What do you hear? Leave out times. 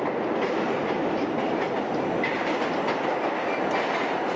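An R32 New York City subway train running through a tunnel, heard from inside its front car: a steady rumble of wheels on rail with frequent clicks over the rail joints.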